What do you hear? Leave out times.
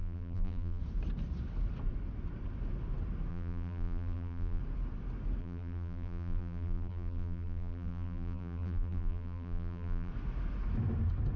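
Car driving along a road: a steady low rumble of engine and tyre noise, swelling briefly a few times.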